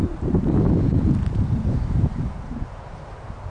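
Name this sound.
wind noise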